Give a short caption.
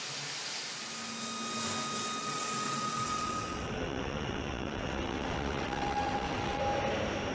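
Factory noise that changes with each cut. First a low hum with a steady tone.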